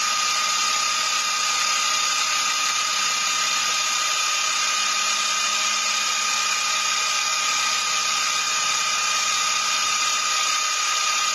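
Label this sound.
milling machine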